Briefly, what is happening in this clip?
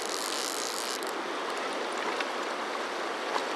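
Fast, shallow river water rushing steadily over a riffle, heard close to the water.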